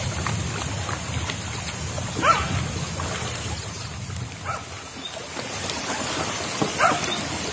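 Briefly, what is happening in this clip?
Light rain falling on a river, a steady hiss, with a few short, distant animal cries that bend up and down in pitch.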